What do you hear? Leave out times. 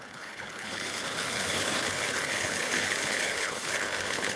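A freshly oiled 00 gauge model steam locomotive running on its track, with a steady mechanical noise from its motor and wheels.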